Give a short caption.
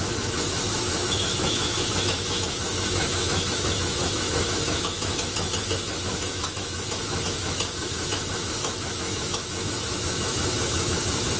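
Homemade Scotch yoke flywheel engine being turned over on a belt by a motor, running steadily with a hiss, trying to fire but not running on its own. The builder puts this down mostly to timing and carburetion.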